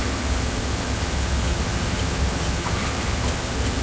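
Steady electrical mains hum, a low buzz with a stack of overtones, underlying the recording. A few faint clicks come from the small metal worm puller being handled.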